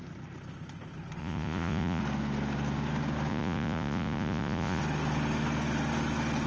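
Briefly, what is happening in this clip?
Kubota L5018 tractor's diesel engine running at working speed while its rotary tiller churns through a flooded rice paddy.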